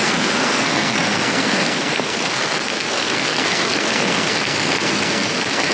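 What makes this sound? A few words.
rain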